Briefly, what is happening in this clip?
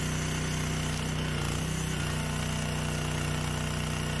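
Briggs & Stratton 6.5 HP petrol engine on an 18-ton hydraulic log splitter running steadily, driving the hydraulic pump while logs are split. Its note shifts briefly a few times.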